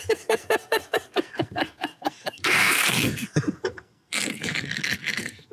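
Two men laughing hard: a quick run of short laughing breaths, about five a second, then a louder, longer breathy burst about two and a half seconds in, and more laughter after a brief pause.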